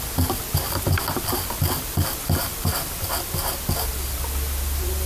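Foam sponge brush dabbing white acrylic paint through a plastic stencil onto paper: a run of soft, irregular taps, about three a second, that stops about three and a half seconds in.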